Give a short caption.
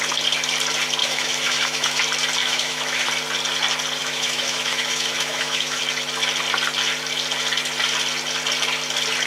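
Steady hiss like running water over a low, even electrical hum.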